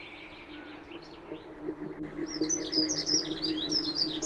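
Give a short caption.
Small birds chirping and twittering.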